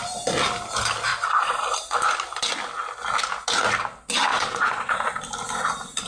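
A metal spoon scraping and clinking against a metal wok in irregular strokes as crab pieces are stirred and tossed.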